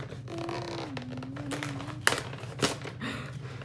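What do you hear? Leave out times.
Thin cardboard product box being ripped open by hand: crinkling and tearing with a few sharp rips.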